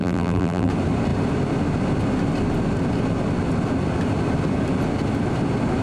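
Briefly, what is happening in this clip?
Cabin noise inside a Boeing 747-400 airliner: a loud, steady rush of jet engines and airflow, even throughout with no change in pitch.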